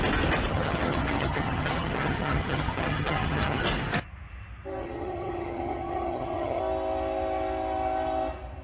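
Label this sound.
train horn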